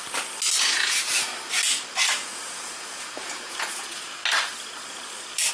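A series of short, light clicks and clinks at uneven intervals, the sharpest about two seconds in and again about five and a half seconds in: handling noise, not a crossbow shot.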